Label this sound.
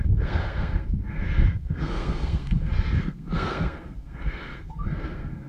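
breathing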